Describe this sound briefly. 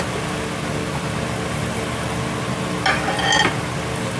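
Metal fork and spoon clinking and scraping against a plate.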